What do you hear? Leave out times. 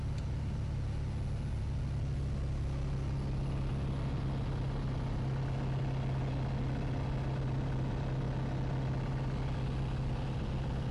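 Light aircraft's engine and propeller running steadily in flight, heard from inside the cockpit as a loud, even low hum with a hiss of engine and airflow noise over it.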